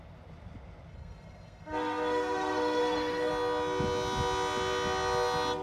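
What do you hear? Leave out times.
EMD MP15AC diesel switcher locomotive blowing its multi-note air horn for a grade crossing.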